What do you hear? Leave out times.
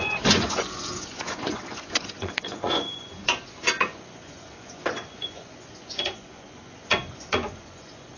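Tormach slant-bed CNC lathe facing and chamfering 304 stainless under flood coolant: a steady hiss of coolant spray over the hum and whine of the spindle, with the tones shifting a couple of times.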